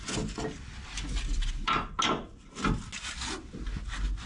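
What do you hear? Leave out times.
Open-end wrench working the oil cooler line's flare nut at the radiator fitting: a long run of irregular metal clicks, knocks and scrapes as the wrench is turned and repositioned on the freshly threaded, partly seized nut.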